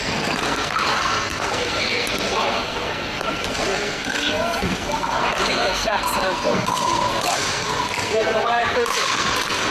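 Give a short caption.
Pickleball play: solid paddles striking a hard plastic pickleball and the ball bouncing on a wooden gym floor, a scatter of sharp knocks coming at irregular intervals from several courts at once, over steady background chatter of many voices.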